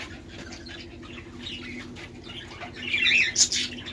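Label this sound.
parakeet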